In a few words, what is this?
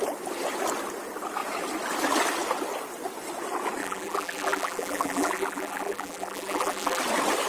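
water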